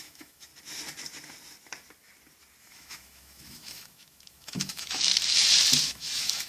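Handling noise as a vinyl LP is drawn out of its cardboard sleeve: faint rustles and light knocks, then a louder scraping rustle of paper and card with two knocks, starting about four and a half seconds in and lasting nearly two seconds.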